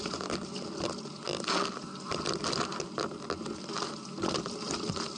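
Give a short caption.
Hands scrubbing shampoo lather through wet hair close to the microphone.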